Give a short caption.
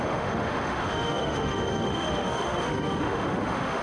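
X'Trapolis electric suburban train running in along the platform and slowing to a stop, a steady rumble of wheels and motors.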